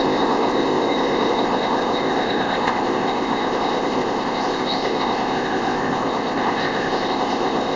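Steady outdoor background noise: an even hum and hiss with a faint steady high tone and a few faint, short high chirps scattered through it.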